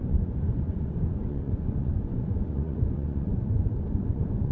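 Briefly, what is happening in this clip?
Steady, deep road noise inside a moving car's cabin: tyres rolling on the road surface with the engine's rumble underneath, even throughout.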